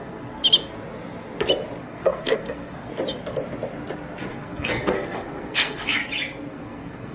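Caged canaries giving short, sharp chirping calls, scattered singly and then in a quick cluster, with light clicks and scrabbling of the birds moving about on the wire.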